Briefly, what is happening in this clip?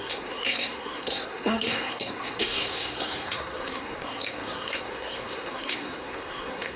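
Cutlery clinking and scraping against stainless steel plates in many short, irregular clicks.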